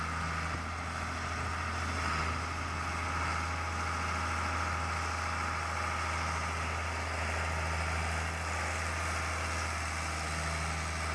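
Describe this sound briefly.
New Holland 8970 tractor's Ford 7.5-litre six-cylinder turbo diesel running at a steady, even speed while the tractor is driven slowly around. A deep engine note holds throughout, swelling only slightly as the tractor turns.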